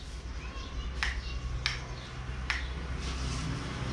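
A few short, sharp clicks, three of them under a second apart, over a low steady rumble of background noise.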